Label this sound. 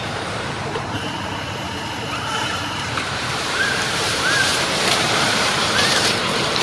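monkey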